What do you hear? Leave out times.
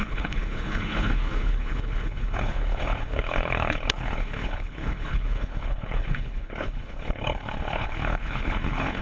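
Sport ATV engine running hard at speed, its pitch stepping up and down with throttle, over a constant rush of wind and rough-ground noise.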